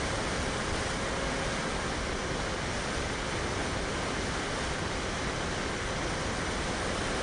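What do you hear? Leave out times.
Model seaplane's motor and propeller running steadily at high power in flight, under a loud rush of wind over the onboard microphone.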